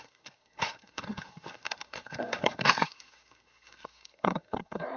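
Cardboard tube handled right at the phone's microphone: irregular rustling, scraping and tapping in bursts, heaviest from about one to three seconds in, with a few more knocks near the end.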